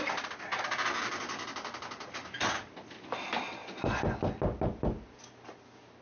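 A door shuts about two and a half seconds in, then a fist pounds rapidly on a wooden front door, about eight loud, deep thumps in just over a second.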